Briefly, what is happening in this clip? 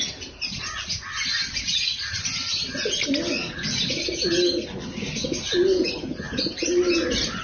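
A flock of caged Fischer's and masked lovebirds chattering, a dense run of shrill twittering.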